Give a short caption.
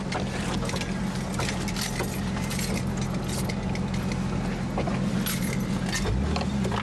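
Jeep engine running steadily, heard from inside the cab, with many sharp rattles and clatters from the cab as it bounces over a rough snow-covered trail.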